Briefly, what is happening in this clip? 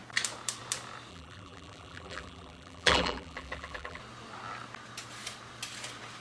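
Kitchen work at the stove: a gas burner being lit, a vegetable peeler scraping along carrots in quick strokes, and enamel pots and a lid clanking.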